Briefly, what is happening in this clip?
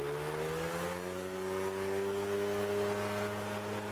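Ultralight trike's engine running steadily as it rolls over grass.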